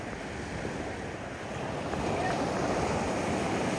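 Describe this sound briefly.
Ocean surf washing in and around rocks.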